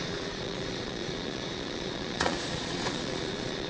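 Steady background hum, then about two and a half seconds in a sharp snap and about a second of hissing fizz as the smokeless-powder coating on an electrically heated nichrome wire coil ignites and burns off.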